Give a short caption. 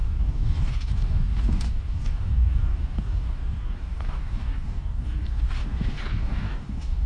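Wind rumbling on an outdoor action-camera microphone, with scattered sharp clicks and snaps throughout.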